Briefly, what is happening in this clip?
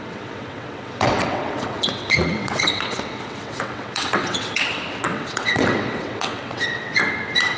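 A long table tennis rally: the plastic ball pings off the rackets and the table some twenty times at an uneven pace, with a short ring after each hit.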